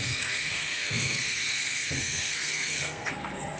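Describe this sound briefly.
Automatic cutting-disc moulding machine running: a steady hiss with irregular low mechanical knocks.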